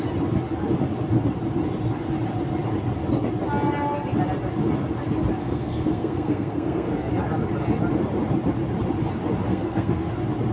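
Mumbai suburban electric local train running at speed, a loud steady rumble of wheels on rails heard from the open doorway. A brief higher tone sounds about three and a half seconds in.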